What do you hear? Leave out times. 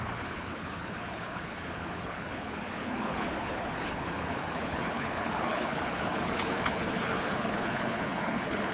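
Road traffic passing near the microphone.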